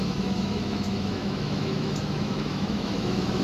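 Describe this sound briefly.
Cabin sound of a MAN Lion's Classic city bus on the move: its MAN E2876 six-cylinder CNG engine running steadily with a low drone, with a couple of sharp knocks from the bus body and suspension.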